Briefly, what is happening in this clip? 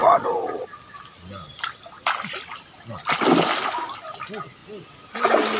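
Insects droning with a steady high-pitched buzz.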